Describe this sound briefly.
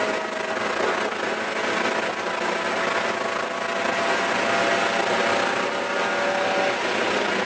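Spec Miata race car's four-cylinder engine heard from inside the cabin at racing speed, its note climbing in long rising pulls through the gears.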